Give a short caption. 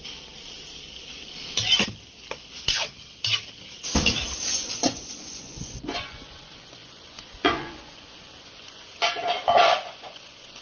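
Diced pork frying in a wok, stirred with a metal spatula that scrapes and clanks against the pan over a steady high sizzle.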